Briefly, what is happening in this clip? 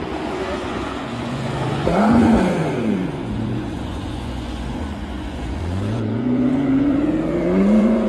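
Cars driving past one after another on a wet road, tyres hissing.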